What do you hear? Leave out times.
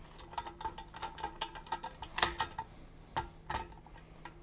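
Wheels and washers being slid onto a steel axle rod: a run of irregular light clicks and metallic taps, some with a short ring.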